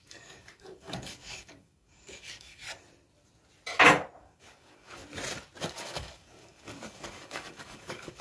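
Whole raw chicken being rubbed and patted dry with a paper towel on a bamboo cutting board: soft rubbing and rustling with scattered handling knocks, the loudest a sharp knock about four seconds in.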